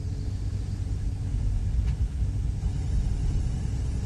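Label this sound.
vehicle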